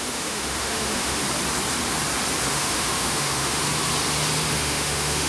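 Floodwater rushing across and off a road, a steady loud wash, with the engine of a goods truck wading through the water coming in as a steady low hum from about halfway in.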